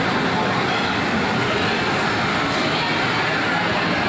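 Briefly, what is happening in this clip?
Loud, steady din of a game arcade, with the sounds of many machines and people's voices blending into one unbroken wash.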